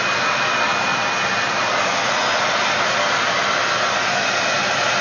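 Handheld hair dryer with a diffuser attachment running steadily on its low fan setting, without heat: an even rush of air with a faint steady high whine.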